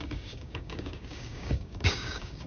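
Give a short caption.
A wooden picture frame and fabric being handled: scattered clicks and taps from the frame's metal backing clips and backing board.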